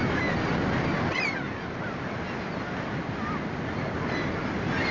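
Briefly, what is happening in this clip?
Ocean surf.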